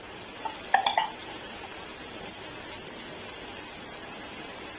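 Mutton liver pieces sizzling and bubbling in their own released juices in a frying pan. About a second in, a spoon clinks against the pan a few times in quick succession.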